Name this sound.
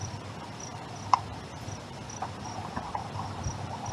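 insect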